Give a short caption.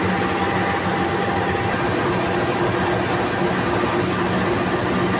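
KAI CC 206 diesel-electric locomotive standing at idle, its engine running with a steady, even hum.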